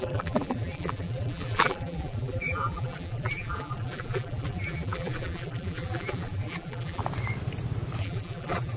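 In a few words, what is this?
insect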